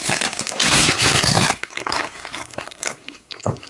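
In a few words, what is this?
chewing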